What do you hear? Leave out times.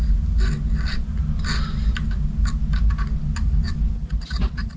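A thin hand tool scraping and tapping lightly at the charging-handle area of an AR-15 upper held in a vise, spreading silicone sealant: a run of short, soft scratches and ticks over a steady low hum.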